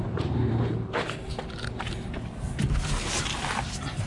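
Footsteps and a few short knocks and rustles of a person getting into a car.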